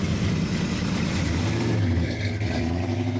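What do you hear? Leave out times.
The 1967 Chevelle SS's rebuilt 396 cubic-inch big-block V8 running.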